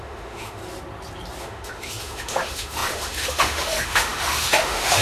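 Bath water sloshing and splashing as a Shiba Inu shifts its body in a filled bathtub, starting about two seconds in and growing louder.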